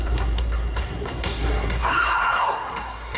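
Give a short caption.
Table tennis rally: a plastic ball clicking off paddles and the table at a quick, uneven pace over a steady low hall hum.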